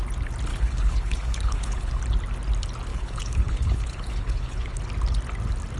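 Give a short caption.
A running mountain stream.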